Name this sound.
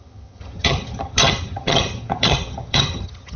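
spray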